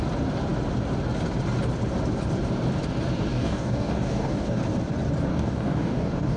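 Steady low rumble of tanks' engines and tracks as a column of tanks crosses a pontoon bridge.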